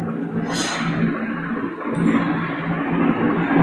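A faint steady low hum over light background noise, with no distinct events.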